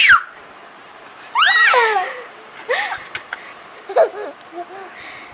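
Baby squealing and giggling: a loud high-pitched squeal near the start, a second squeal falling in pitch about one and a half seconds in, then a few shorter, softer giggles.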